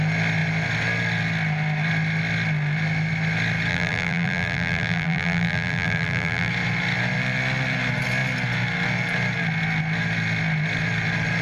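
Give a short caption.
Offroad buggy's engine running hard as it drives along a dirt road, heard from the cockpit, its pitch rising and falling a little as the throttle changes.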